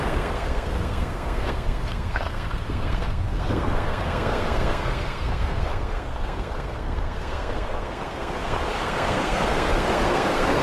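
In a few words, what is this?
ocean waves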